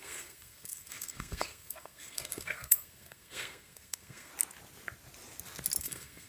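Two small dogs play-wrestling: faint dog sounds, panting and mouthing, mixed with scuffling on bedding and scattered light clicks.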